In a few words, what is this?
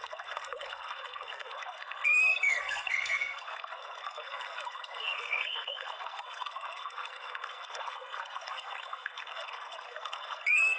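thrush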